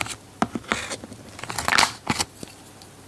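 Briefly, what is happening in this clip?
Painted wooden toy puzzle pieces knocking and scraping as they are lifted out of a wooden board and set down, a string of irregular clacks and clicks.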